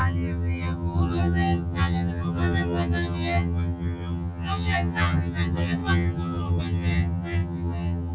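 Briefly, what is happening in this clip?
Steady low rumble of road and engine noise inside a car driving on a highway, with a person's voice going on over it almost the whole time.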